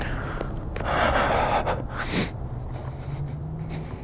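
A person's breath close to the microphone: a noisy exhale lasting about a second, then a short sharp sniff, over a low rumble.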